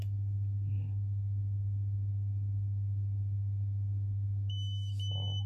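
Xiaomi M365 electric scooter dashboard beeping. There is a short high beep as the power button is pressed, then two long beeps near the end: the start of the two-long, one-short error 21 pattern that signals a battery communication fault. A steady low hum runs underneath.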